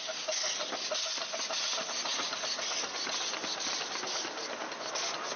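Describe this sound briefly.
7¼-inch gauge live-steam model of a D&RGW K-36 locomotive pulling away with a loaded passenger train, its exhaust chuffing in an even rhythm over a steady hiss of steam.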